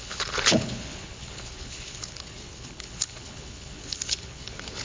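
Thin Bible pages rustling as they are turned, close to the pulpit microphone, with the loudest rustle a little under a second in and a few sharp clicks and crinkles later.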